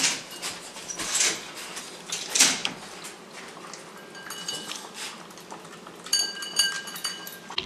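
A small dog sniffing hard at food bowls, three breathy sniffs about a second apart, then eating whipped cream from a ceramic bowl that clinks and rattles on the tile floor from about four seconds in.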